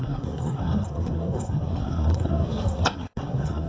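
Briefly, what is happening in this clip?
A car driving on a town road, heard from inside the cabin: a steady rumble of engine and tyre noise with light rattling clicks.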